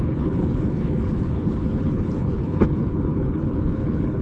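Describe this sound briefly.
Wind buffeting the microphone.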